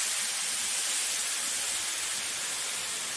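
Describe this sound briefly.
Water poured from a bottle into a hot, oily frying pan of potatoes and brinjal, hissing and sizzling steadily as it hits the hot oil and turns to steam, slowly dying down.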